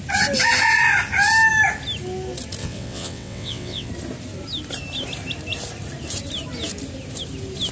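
A rooster crowing, a loud call in two parts about half a second in. After it come faint short high chirps and light scattered clicks, likely the scraping of small fish being scaled against a blade.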